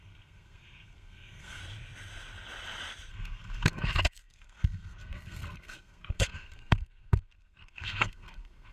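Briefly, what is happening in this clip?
Snowboard sliding and carving on packed snow: a continuous scraping rush with wind on the microphone, broken by many sharp knocks and clatters.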